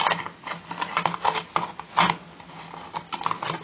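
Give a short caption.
Small scattered clicks and ticks of fingers working fine wire against a black plastic display base.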